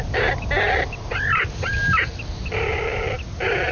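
A series of whining, yelping, dog-like animal cries, some short and some drawn out, with a brief gliding call and a thin whistled note near the middle. A steady low rumble of wind runs underneath.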